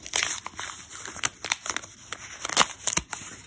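Stiff black paper envelope being torn open by hand: quick, irregular crinkling and ripping of the paper, loudest about three quarters of the way through.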